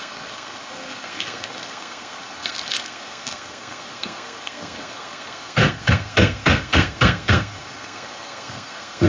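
A quick run of about eight sharp knocks, roughly four a second, then a single knock near the end: a filled soap loaf mold tapped on the table to settle the batter. Faint rustling of a paper towel comes before.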